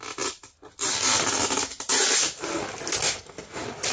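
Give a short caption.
Clear plastic packaging film crinkling and rustling as hands pick and pull at the tape wrapped around a plastic screwdriver rack.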